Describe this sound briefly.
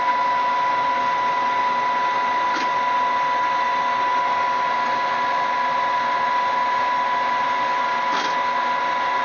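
Gambin 11M universal milling machine running: a steady machine hum with a high, even whine, and a few faint scattered clicks.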